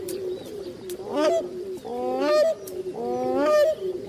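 Crowned cranes calling during their courtship display: three loud calls about a second apart, the last two longer, over a low, steady, repeated cooing.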